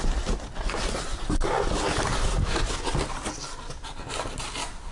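A mailed package being unwrapped by hand: irregular rustling and crinkling of the wrapping and cardboard, with a sharp knock about one and a half seconds in.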